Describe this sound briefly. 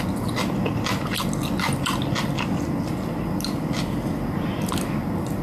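Raw celery stalk being bitten and chewed close to the microphone: a steady run of crisp crunches and crackles.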